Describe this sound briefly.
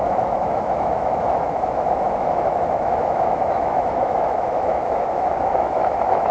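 Steady rush of a small river running over stones close by.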